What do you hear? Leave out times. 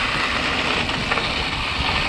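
Wind buffeting the handlebar camera's microphone as a mountain bike rides down a dirt trail, with tyre noise on the loose dirt and a few sharp knocks from the bike going over bumps.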